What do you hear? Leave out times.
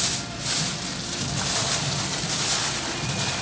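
Aluminium foil being handled.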